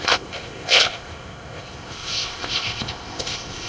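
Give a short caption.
Three short, light knocks as the valve cover of a Fiat Punto's 1.1 FIRE engine is lifted off the cylinder head, against near silence.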